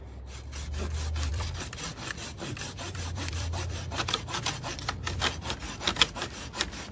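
REXBETI folding hand saw with an 8-inch SK5 steel blade, sawing back and forth through a lilac branch about 2.5 inches thick in quick, even strokes; the blade cuts in both directions. The strokes grow sharper and louder about halfway through.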